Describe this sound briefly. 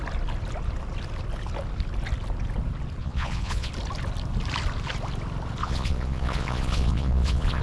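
Wind buffeting the microphone as a steady low rumble, with irregular wet splashes and squelches as hands and feet move through shallow floodwater and mud.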